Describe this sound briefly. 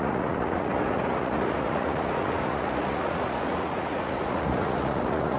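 Sea waves breaking and washing up a beach in winter.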